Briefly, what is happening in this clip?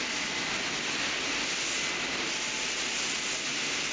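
WashTec SoftCare 2 Pro rollover car-wash dryer, its blower fans running with a loud, steady rush of air as the gantry passes over the car.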